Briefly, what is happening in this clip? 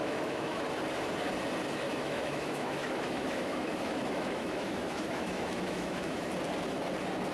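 A Gotha tram car running along the rails, heard from inside: steady, loud rolling noise of the wheels and running gear.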